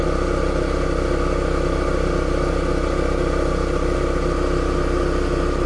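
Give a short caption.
SkyVac Interceptor gutter vacuum running steadily on its on-board Honda petrol engine, a constant engine hum under the rush of the suction, working at full suction as the hose end tool lifts a heavy sack.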